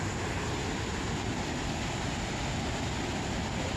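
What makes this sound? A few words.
waterfall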